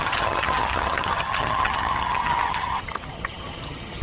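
Small crowd applauding, the claps thinning out about three seconds in, with a steady high tone under them that stops at the same moment.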